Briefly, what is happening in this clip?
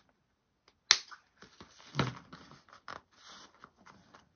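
Small spring-loaded thread snips cutting into the bag's fabric and vinyl.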